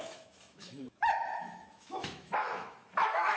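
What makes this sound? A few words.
dog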